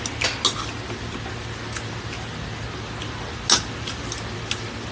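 Spoon clinking against a ceramic bowl while eating: a few light clicks in the first second, then one louder, sharp clink a little under four seconds in.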